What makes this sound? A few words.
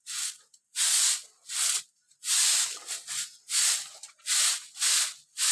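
myna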